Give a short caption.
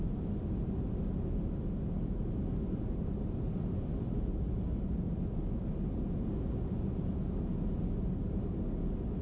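Car driving at highway speed: a steady, low rumble of tyre and engine noise that stays even throughout.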